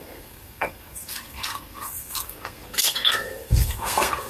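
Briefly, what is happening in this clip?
Light clicks and clinks of small cut lead slug cores being handled in a round metal tin while swage lube is dotted on.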